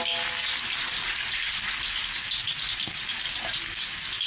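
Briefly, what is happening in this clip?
Soya nuggets sizzling and crackling as they fry in hot oil in a wok. A metal spoon stirs them, clinking and scraping on the pan a few times, one clink ringing briefly.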